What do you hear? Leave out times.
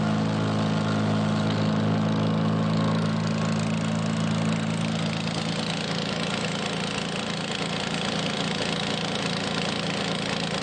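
Vermeer BC625A brush chipper running on its Kohler Command Pro 25 V-twin engine, a loud, steady engine note.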